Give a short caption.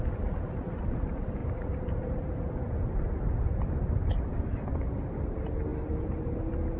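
Steady low rumbling noise of wind on a phone's microphone.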